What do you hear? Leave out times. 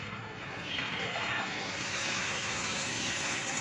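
Bus engine running with steady street noise, and scattered voices of people boarding.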